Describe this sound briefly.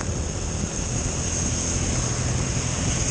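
Honda automatic scooter's engine running under way, heard from the rider's seat with a steady hiss of wind and wet road underneath.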